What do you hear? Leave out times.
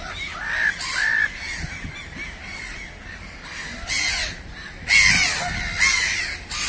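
Many birds calling over one another without pause, short harsh calls following each other quickly.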